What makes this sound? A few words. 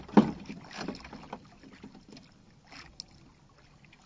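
boat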